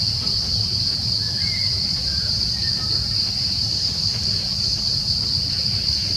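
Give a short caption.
Steady, unbroken high-pitched insect chorus over a low rumble.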